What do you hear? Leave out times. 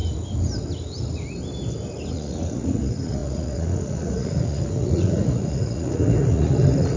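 Outdoor riverside ambience: a steady low rumble of background noise.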